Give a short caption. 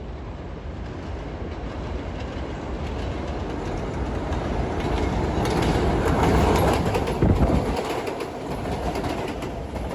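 A New York City subway train comes into an elevated station and passes close by.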